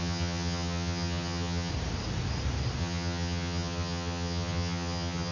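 Steady background hiss and low rumble of the room, with a faint high chirp repeating evenly about three times a second.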